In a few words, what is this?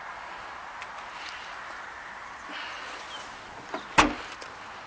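car tailgate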